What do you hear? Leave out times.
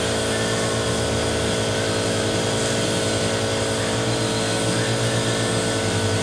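Steady mechanical hum with several unchanging tones, like a running motor or blower.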